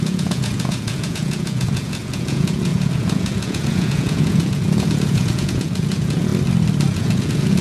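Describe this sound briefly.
A crowd of minibikes' small single-cylinder engines running together at idle, a steady mixed engine drone.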